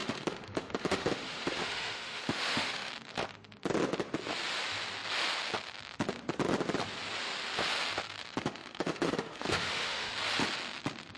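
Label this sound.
fireworks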